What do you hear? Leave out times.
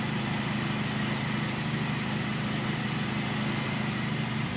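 Peanut grinding machine running steadily, a constant engine-like drone as the grinder extrudes ground peanuts.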